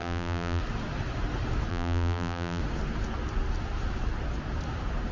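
Wind buffeting the microphone: a steady, uneven low rumble, with a few faint light ticks over it.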